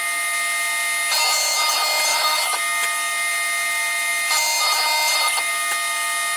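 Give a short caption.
6090 CNC router's spindle whining steadily while its engraving bit cuts lettering into a metal coin blank.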